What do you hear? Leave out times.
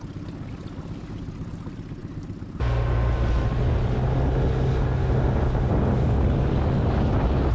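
Outboard motor on an inflatable boat running steadily under way.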